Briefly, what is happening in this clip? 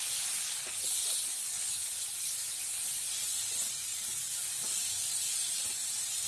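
Freshly added chopped tomatoes sizzling in hot oil with onions and cashews in a nonstick pan, a steady hiss as their juice meets the oil, with a wooden spatula stirring and scraping now and then.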